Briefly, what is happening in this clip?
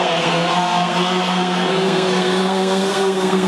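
Engines of several racing mini trucks running together on the dirt oval: a loud, steady engine sound with a few overlapping pitches that hold fairly level.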